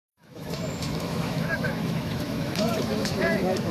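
A large building fire burning with a steady low rumble and sharp crackles and pops, one loud pop a little before three seconds in, starting about half a second in. Voices of people talking come through in the background.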